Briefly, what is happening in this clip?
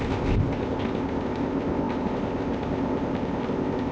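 Thunder.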